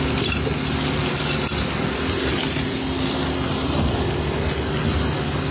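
Steady low mechanical hum from a running machine, with light rustling and one sharp click a little under two seconds in.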